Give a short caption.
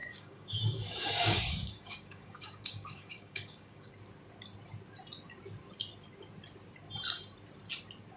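Eating rice and curry by hand: fingers squishing and mixing the wet food on a plate, with chewing and scattered small clicks.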